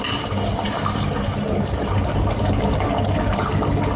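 Cooked mutton curry simmering in a steel pot, faint scattered bubbling pops over a low steady hum.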